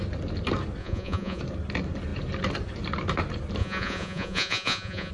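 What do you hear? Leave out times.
A steel ladle clinking and scraping against a perforated steel skimmer and wok as it knocks apart and lifts deep-fried battered pork pieces, over the steady sizzle of the hot oil. Scattered sharp clicks.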